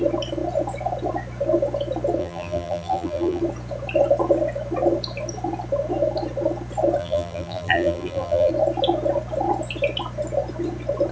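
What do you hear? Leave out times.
Aquarium water bubbling and gurgling continuously, with small scattered ticks and a steady low hum underneath.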